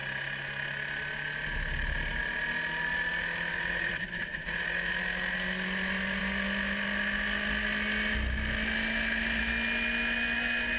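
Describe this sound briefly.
Onboard sound of a Radical sports-racing car's engine at racing speed, with wind rush.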